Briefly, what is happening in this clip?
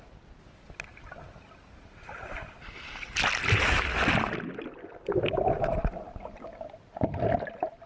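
Water heard through a submerged camera during a free dive: muffled, uneven gurgling and sloshing.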